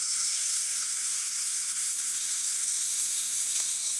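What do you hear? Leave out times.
Märklin H0 model trains running on metal M-track: a steady whirring, rattling rolling noise of wheels and motors.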